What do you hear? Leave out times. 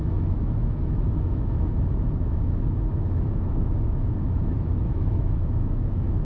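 Steady low rumble of a car driving at road speed: engine and tyre noise.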